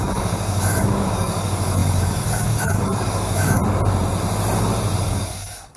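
Chrysler 318 small-block V8 idling steadily with a loud hiss over it, on its check run after new valve stem seals were fitted to cure smoking on startup. The sound cuts off about five and a half seconds in.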